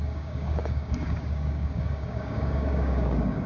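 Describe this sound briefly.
Cabin sound of a Dash 8-300's Pratt & Whitney PW123 turboprops on final approach: a steady, pulsing low propeller drone.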